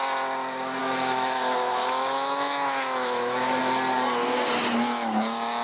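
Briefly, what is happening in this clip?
Rally car engines revving hard through a series of passes, their pitch climbing and dropping again and again with gear changes, lifts and braking into corners.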